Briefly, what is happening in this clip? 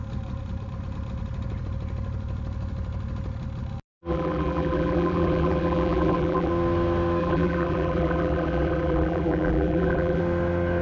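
A small boat's engine running steadily as the boat moves along a river.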